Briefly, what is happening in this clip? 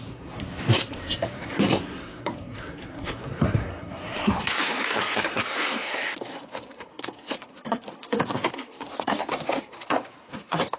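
A pencil scratching on a plywood subfloor, with rubbing and occasional knocks as the sheet is marked and handled.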